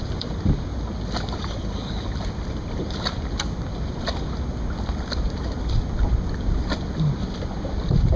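Water lapping at a small fishing boat's hull, with scattered light clicks throughout and a few low thumps about eight seconds in.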